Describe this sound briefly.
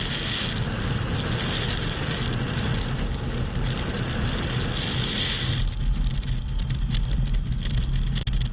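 Motorcycle riding at highway speed: engine drone mixed with wind rushing over the microphone.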